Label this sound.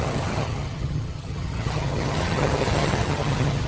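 ocean surf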